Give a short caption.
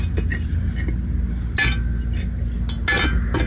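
Scattered sharp clinks and knocks of hard objects being handled, a few louder ones spread through, over a faint steady low hum.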